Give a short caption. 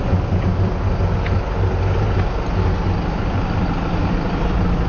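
Street traffic heard from a moving bicycle.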